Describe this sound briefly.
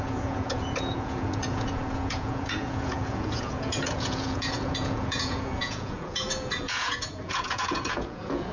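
Metal tongs and a stainless steel pan clinking and clattering.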